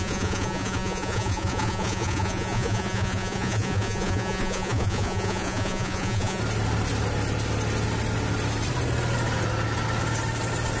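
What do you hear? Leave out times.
New Holland 3600-2 Excel tractor's diesel engine running steadily under load while pulling a rotary tiller through soil, heard close up from the driver's seat.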